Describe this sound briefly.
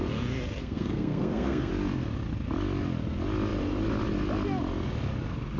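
2023 KTM 350 XC-F's single-cylinder four-stroke engine running hard under constantly changing throttle on tight dirt single track, its pitch rising and falling with the rider's inputs.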